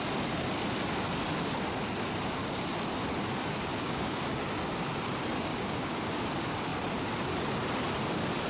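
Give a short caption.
Terek River water rushing and churning over a concrete weir: a steady, loud rush of white water.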